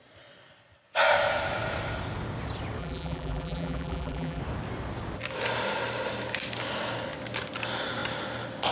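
Steady city background noise, a hush with low traffic-like rumble, which comes in about half a second in. About halfway through it gives way to quieter indoor room tone with a steady low hum and two sharp clicks.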